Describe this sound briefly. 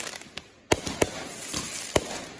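Aerial fireworks bursting overhead: many sharp bangs in quick succession, with four loud spells of crackling hiss.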